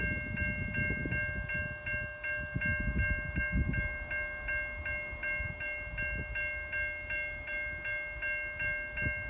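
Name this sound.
level crossing bell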